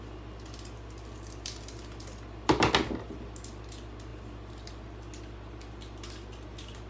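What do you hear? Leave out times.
A steady low electrical hum from a running appliance.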